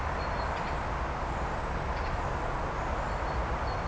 Poznan, borderline of Poznan - hidden pond
afternoon ambience at a small pond hidden in a nearby groove. hum of traffic on a north exit road out of Poznan.
Poznan, Poland, 1 May 2014